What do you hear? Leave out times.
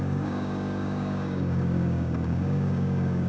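KTM 890 Duke R's parallel-twin engine heard on board, revving up and dropping back again and again as the bike accelerates, shifts gear and rolls off through a run of bends.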